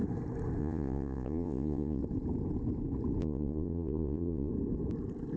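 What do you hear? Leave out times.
Waterfall water churning into its plunge pool, heard underwater: a muffled, deep rumble of falling water and bubbles that rises and falls in loudness.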